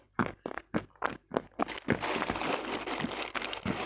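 Close-miked crunching of something hard and brittle being bitten and chewed: separate crunches, several a second, for about two seconds, then a denser run of crackling chews.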